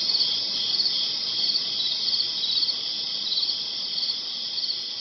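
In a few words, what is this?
cricket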